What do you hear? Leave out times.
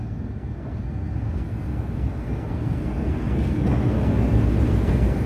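Sri Lanka Railways Class M8 diesel-electric locomotive passing close under power.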